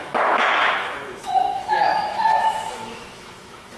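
Two sharp knocks with a short rush of noise, then a dog whining in a few short, high cries.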